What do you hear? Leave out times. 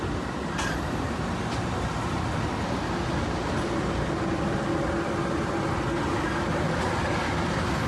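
Amtrak Superliner passenger cars rolling past: a steady rumble and rattle of steel wheels on rail.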